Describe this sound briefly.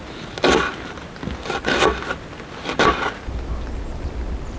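A kitchen knife slicing onion on a white plastic cutting board.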